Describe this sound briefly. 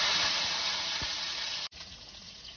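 Water poured into a hot cooking pan.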